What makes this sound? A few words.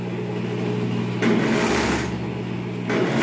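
sewing machine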